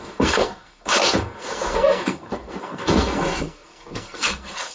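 Cardboard box being handled and its lid pulled open: about five short scraping and rubbing noises of cardboard sliding on cardboard.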